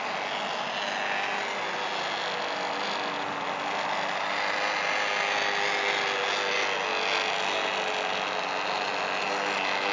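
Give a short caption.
Radio-controlled old-timer model airplane in flight, its motor droning steadily, the pitch drifting slightly up and down as it flies around.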